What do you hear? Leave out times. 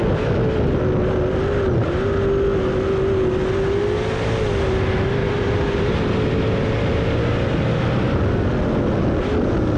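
305 sprint car's V8 engine under racing load, heard from a camera mounted in the cockpit. The engine note rises and falls continuously as the driver gets on and off the throttle around the oval.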